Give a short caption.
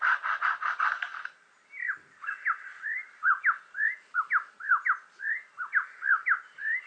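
Vocal impression of a lyrebird's mimicry.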